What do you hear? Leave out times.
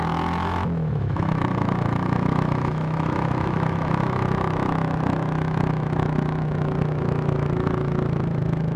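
Motorcycle engines running while riding in slow street traffic.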